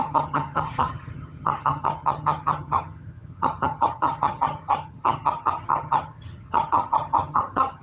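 Rooster clucking in quick runs of short clucks, about six runs of six to eight clucks each, with short pauses between runs.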